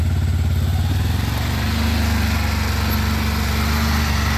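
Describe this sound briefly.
Polaris Ranger 1000 side-by-side utility vehicle's twin-cylinder engine running as it pulls away under a load of cut grass.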